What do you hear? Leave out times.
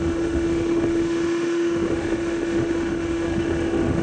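Shop vacuum running with its nozzle in the rusty intake port of a DKW two-stroke engine block, sucking out loose soft rust.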